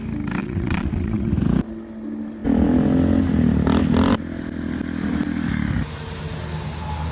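Motor scooter engine running and pulling away, in a string of short clips that cut abruptly from one to the next every second or two.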